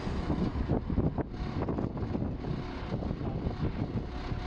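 Road and engine noise of a moving vehicle heard at its open side window, with wind buffeting the microphone.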